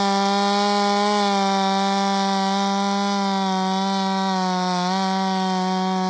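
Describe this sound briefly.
Farmertec MS361 kit-built two-stroke chainsaw cutting through a log.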